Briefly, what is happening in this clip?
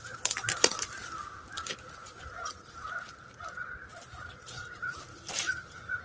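Irregular sharp snaps and crackles of twigs and small branches being broken and handled, over a steady, slightly wavering high-pitched hum.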